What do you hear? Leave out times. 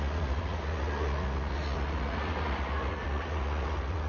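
Steady low rumble of a van engine idling close by, with street traffic noise and faint voices around it.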